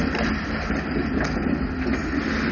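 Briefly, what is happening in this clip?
Ice hockey game sounds: a steady low rumble and hiss with scattered sharp clicks of sticks and puck.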